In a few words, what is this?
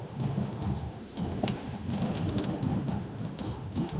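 dog collar tags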